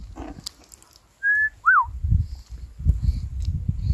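Two short, clear whistled notes about one and a half seconds in: the first held steady, the second swooping up and back down. Low rumbling noise comes and goes around them.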